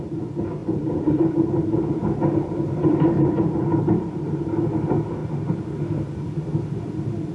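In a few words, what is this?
steam train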